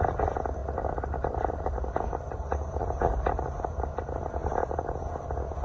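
Car cabin noise while driving: a steady low road and engine rumble with a fast, crackly rattle on top.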